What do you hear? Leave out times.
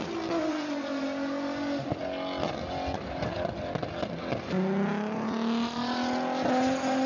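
Infiniti G37's V6 running through an aftermarket exhaust.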